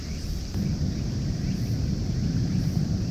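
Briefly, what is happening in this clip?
Outdoor ambience.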